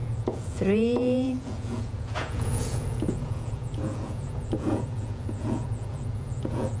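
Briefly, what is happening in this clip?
Pen strokes on a whiteboard: scattered light taps and scrapes as a diagram is drawn, over a steady low hum in the room.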